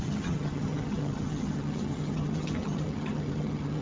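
A few light clicks and taps of small hardware and tools being handled, scattered and irregular, with a cluster of them past the middle.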